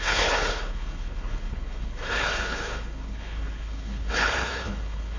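A woman breathing hard from exertion: three forceful, breathy exhales about two seconds apart.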